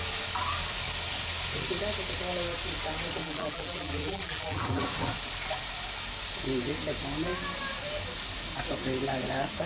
Santiago de Cuba, in the kitchen, cooking rice and beans
6 December 2003